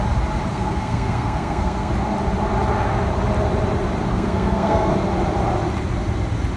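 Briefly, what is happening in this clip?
Steady low mechanical rumble with a faint hum that wavers slightly in pitch, from a running motor or machinery.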